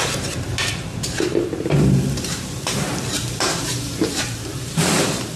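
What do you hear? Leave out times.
Spatula scraping and knocking against a wok as diced pork belly is stir-fried with garlic and onion, the pork sizzling in hot oil underneath. The strokes come irregularly.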